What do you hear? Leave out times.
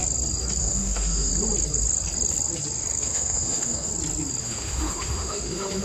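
Crickets chirring with a steady, high-pitched trill.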